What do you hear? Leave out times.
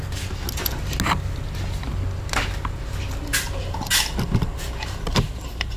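Scattered metallic clicks and clinks from hand tools and a motorcycle engine oil drain bolt being handled, over a steady low hum.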